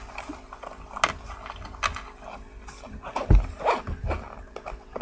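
Rustling and light clicks and knocks of small items being handled and moved in a bag, with a dull thump about three and a half seconds in.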